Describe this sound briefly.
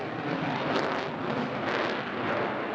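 Jet noise from an F-15 Eagle's two Pratt & Whitney F100 turbofans as the fighter flies overhead: a loud, steady rush.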